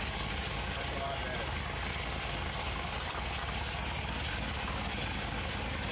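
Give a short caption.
Corvette C7 Z06's supercharged 6.2-litre V8 idling, a steady low rumble that starts suddenly.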